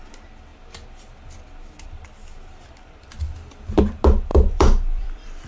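Plastic clicking and knocking from a trading card being slid into a rigid clear plastic toploader: faint light ticks, then a quick run of five or six sharp knocks about four seconds in.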